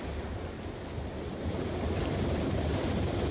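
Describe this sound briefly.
Swift, rain-fed stream rushing around rocks while someone wades through it, with wind rumbling on the microphone.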